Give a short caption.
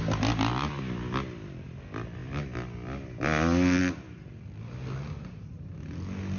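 Off-road engines, a dirt bike and ATVs, revving up and down in the mud.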